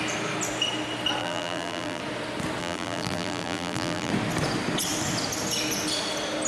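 Basketball game play on a hardwood gym floor: sneakers squeak in short high chirps and the ball bounces as players run the court, over the echo of the hall. The squeaks come thickest in the last few seconds.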